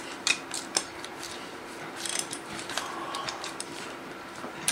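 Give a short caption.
Ratchet wrench clicking in short runs while bolts are loosened on an engine's lower intake manifold, with scattered light metal clicks and taps between the runs.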